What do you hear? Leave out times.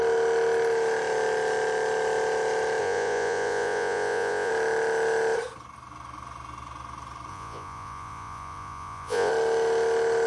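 Automated gantry mushroom-picking robot running in repeating cycles.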